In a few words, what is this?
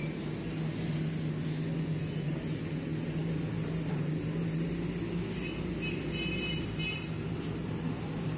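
traffic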